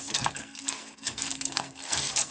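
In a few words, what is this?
aluminium foil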